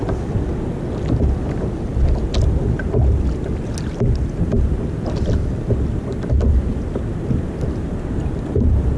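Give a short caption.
Wind buffeting the microphone over small waves slapping against a plastic sit-on-top kayak's hull, in uneven low gusts, with a few faint ticks.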